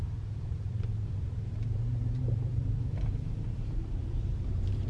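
Steady low rumble of a car in motion, its engine and tyre noise heard from inside the cabin.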